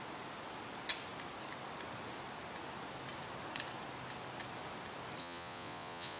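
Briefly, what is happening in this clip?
Small metal radio parts being handled by hand.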